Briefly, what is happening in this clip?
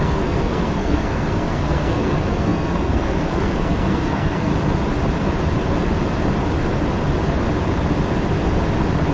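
Steady low background rumble and hiss with a faint constant hum, unchanging throughout and with no distinct events.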